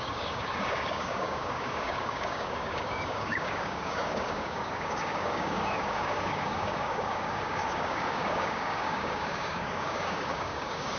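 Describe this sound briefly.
Outdoor ambience: a dense, steady chorus of distant animal calls.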